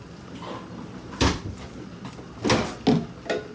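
Kitchen handling out of view: a sharp click about a second in, then three softer knocks near the end, as of a cupboard or appliance door being opened and shut.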